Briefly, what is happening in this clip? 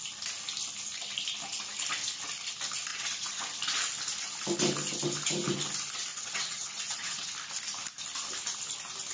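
Boiled eggs frying in hot oil in a kadai, sizzling steadily.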